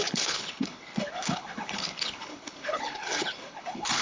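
Firewood sticks knocking and clicking in an open wood fire as it is tended, after a brief rush of noise at the start.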